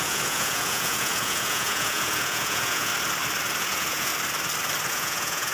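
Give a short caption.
Diesel farm tractor engine running under load with a rapid, steady knock, as a New Holland tractor pulls a loaded trailer through deep mud.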